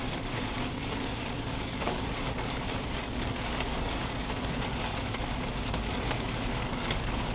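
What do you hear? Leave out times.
Heavy rain pounding on a moving car's windshield and roof, heard from inside the cabin, over steady wet-road tyre noise, with scattered sharp ticks of drops striking the glass.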